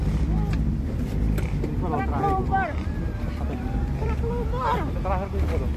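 Off-road jeep's engine running steadily as it drives along a rough dirt track, heard from on board, with people's voices calling out over it a couple of times.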